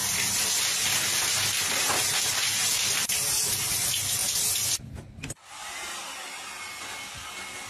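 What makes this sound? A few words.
shower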